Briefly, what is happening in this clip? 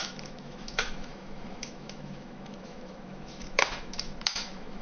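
Plastic and metal parts of a Nokia N93 phone being handled and fitted together by hand.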